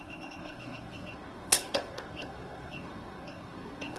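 Handheld circuit breaker finder beeping in rapid short, high pips as its receiver passes over the breakers, stopping about a third of the way in and then giving a few scattered single beeps. A single sharp click just before halfway.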